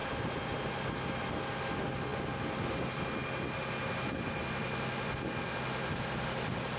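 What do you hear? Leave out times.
Engine of a wooden longtail boat running steadily under way, a constant drone with several steady whining tones over a steady hiss.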